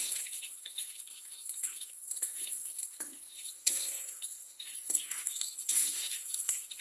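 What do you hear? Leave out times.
Potato and green eggplant pieces deep-frying in hot oil in a wok.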